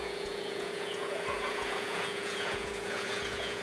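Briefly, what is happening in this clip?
Coil-over rear shock absorbers being shifted and settled in a foam-lined cardboard box, with light rustles and taps, over a steady hum. Faint short high chirps come several times.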